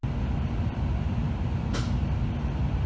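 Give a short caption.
Cabin of an N700-series Shinkansen pulling away from the station.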